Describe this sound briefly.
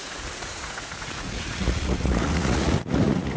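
Wind buffeting the microphone with the hiss of skis sliding over snow.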